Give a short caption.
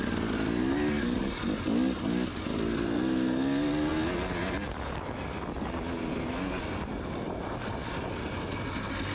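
Off-road dirt bike engine revving hard, its pitch climbing in repeated sweeps and dropping back between them as the throttle opens and closes, over constant wind and riding noise.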